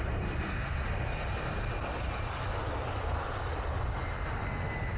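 Jet airliner passing low overhead: a loud, steady engine rush with a faint high whine that drifts slightly down in pitch.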